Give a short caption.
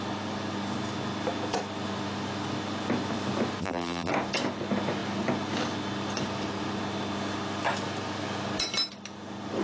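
Irregular metal clanks and knocks as a heavy four-jaw lathe chuck is handled, fitted onto the lathe spindle nose and tightened with a C-spanner. A steady hum runs underneath.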